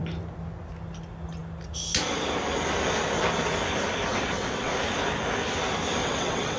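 Handheld gas torch lit with a sharp click about one and a half seconds in, then a steady hiss of the flame as it is passed over the fresh epoxy coat on a turning gourd; the hiss cuts off abruptly near the end.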